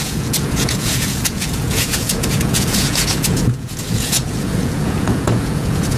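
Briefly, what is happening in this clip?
Small irregular clicks and light scraping as a USB stick's circuit board is cleaned with a tool and a cotton swab, over a steady low background noise.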